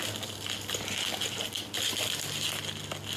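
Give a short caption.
Scissors cutting into a plastic-wrapped cardboard box, with crinkling of the plastic and scattered sharp snips and crackles.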